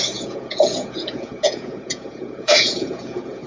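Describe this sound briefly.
Spatula scraping the last of a powdered-sugar glaze out of a mixing bowl.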